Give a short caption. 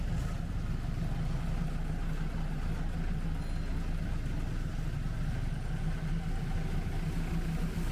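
Steady low rumble of motor vehicle engines in street traffic, with faint voices mixed in.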